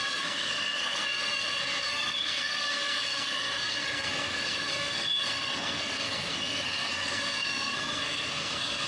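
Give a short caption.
Double-stack intermodal freight train's well cars rolling past with a steady rumble of steel wheels on rail, and a high-pitched wheel squeal of several steady tones over it.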